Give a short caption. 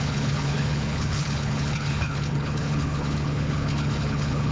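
Compact tractor engine running steadily under heavy load while its mulcher shreds dense, long-established bramble thickets.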